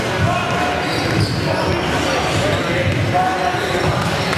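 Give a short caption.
Several basketballs bouncing on a hardwood court during warm-up, with a steady hubbub of voices echoing in a large sports hall.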